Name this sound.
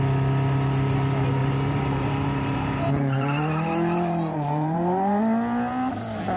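car engine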